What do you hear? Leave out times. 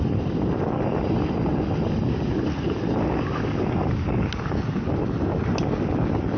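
Wind buffeting the microphone of a camera mounted on a mountain bike, mixed with the tyres rolling over a gravel trail.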